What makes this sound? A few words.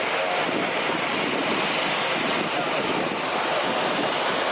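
airplane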